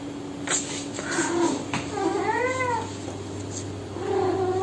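Domestic cat meowing: two long, drawn-out meows, each rising then falling in pitch, one about two seconds in and another near the end.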